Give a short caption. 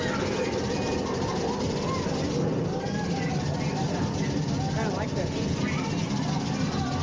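Simulated Space Shuttle launch in a motion-simulator ride: a steady, loud, deep rumble of main engines and solid rocket boosters played into the cabin, with indistinct voices under it.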